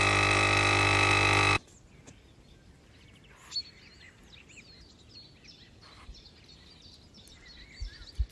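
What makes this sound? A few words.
coffee machine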